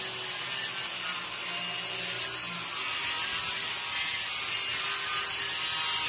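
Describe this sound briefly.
DeWalt corded circular saw ripping a 2x3 wooden board lengthwise along its edge guide, cutting steadily through the wood.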